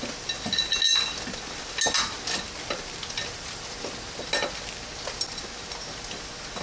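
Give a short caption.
A few small metallic clicks and clinks as 13 mm bolts are started by hand into the housing between the engine and the hydraulic pump.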